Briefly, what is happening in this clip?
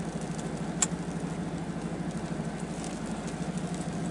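Vehicle engine idling steadily, heard from inside the cab.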